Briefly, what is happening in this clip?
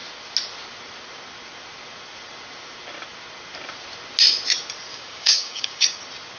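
A bent aluminum part and a metal protractor being handled.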